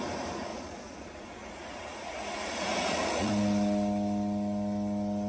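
Show soundtrack over loudspeakers: a rushing, swelling noise, then, about two-thirds of the way in, a loud sustained low note entering and held steady.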